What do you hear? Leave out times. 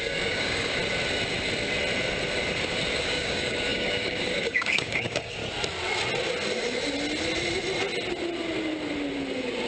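Electric go-kart motor whining under a broad rush of tyre and wind noise.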